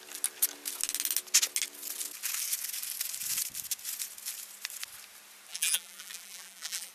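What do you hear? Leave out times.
Workbench handling noises around a bench vise: scattered sharp clicks.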